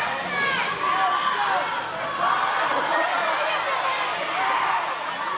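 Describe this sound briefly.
Basketball bouncing on a hardwood gym floor.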